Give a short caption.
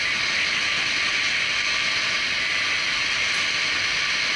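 Shortwave static and hiss from the speaker of a Digitech AR1458 pocket AM/FM radio modified to receive shortwave, with weak, continuously sent Morse code faintly under it. The Morse signal beats with another signal to make a faint steady tone.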